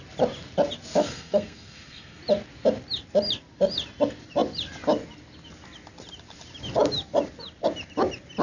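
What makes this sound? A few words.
chicken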